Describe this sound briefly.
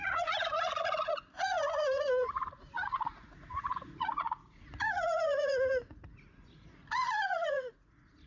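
Domestic turkey toms gobbling again and again: about five loud gobbles, each falling in pitch, with a few shorter calls between them.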